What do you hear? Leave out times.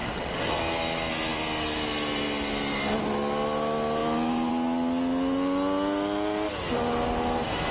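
1972 Kawasaki H2's 750 cc two-stroke three-cylinder engine being ridden hard.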